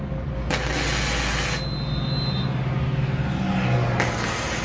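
Gasless (flux-cored) MIG arc from an ESAB HandyArc MIG 200i, hissing in two short welds: about a second starting just under a second in, and a shorter one near the end. Road traffic runs low underneath, with a vehicle droning past in the middle.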